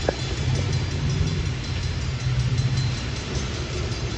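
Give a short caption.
Low, continuous engine rumble with a steady hiss of rain behind it and a few faint clicks.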